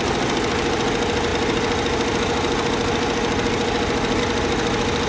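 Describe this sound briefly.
AJITCL multi-head loop (towel) embroidery machine running, its needle heads stitching in a fast, even rhythm under a constant mechanical hum.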